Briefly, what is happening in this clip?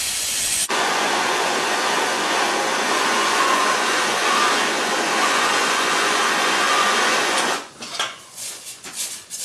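Handheld gas torch hissing steadily as it heats a small steel stamp for hardening.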